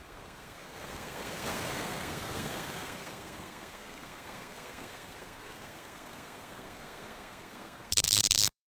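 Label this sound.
noise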